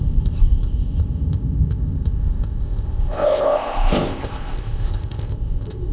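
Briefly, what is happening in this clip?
Car driving, heard from a dashcam.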